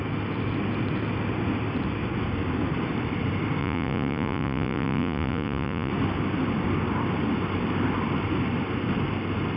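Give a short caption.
Motorcycle engine running under way, mixed with wind rush on a helmet-mounted camera's microphone.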